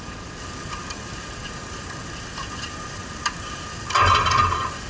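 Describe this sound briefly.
Tennis balls being struck by rackets and bouncing on the clay court.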